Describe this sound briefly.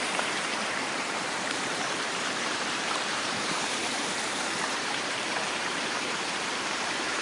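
Steady rushing of running water from a mountain stream or small waterfall.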